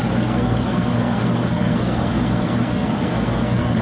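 A high-pitched chirp repeating evenly, a little over two times a second, over a low steady hum.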